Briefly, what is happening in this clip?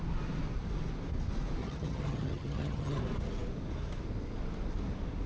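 Steady low rumble and hiss of a moving walkway being ridden.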